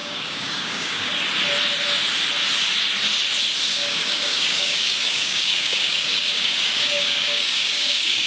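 A narrow-gauge steam locomotive's safety valves lift suddenly about a third of half a second in and blow off steam with a loud, steady hiss, the sign that the boiler is at full working pressure.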